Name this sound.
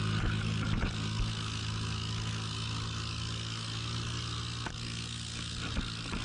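snowmobile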